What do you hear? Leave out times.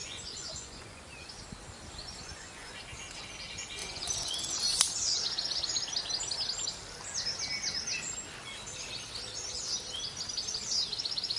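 Songbirds singing.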